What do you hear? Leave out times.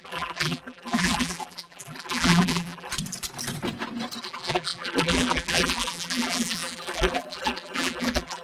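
Twin-shaft shredder blades crunching through a plastic toy car, with a dense, irregular stream of cracks and snaps as the hard plastic chassis and wheel hubs break apart. The shredder's motor hums steadily underneath.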